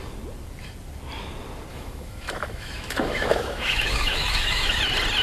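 A big northern pike hooked on a topwater popper and fought on a spinning rod. A few short knocks come about two and a half seconds in, then a steady rushing, hiss-like noise starts about three and a half seconds in.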